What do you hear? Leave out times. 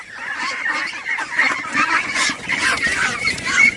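A flock of domestic ducks quacking.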